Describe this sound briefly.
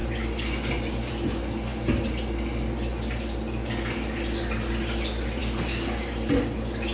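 Chicken stock being poured into a pot of roux, a soft liquid sound over a steady low hum.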